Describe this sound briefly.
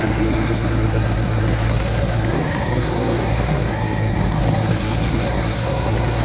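Caterpillar D8 bulldozer's diesel engine working hard as it pushes dirt and debris, its note dipping briefly several times and recovering, with a high whine rising and falling above it.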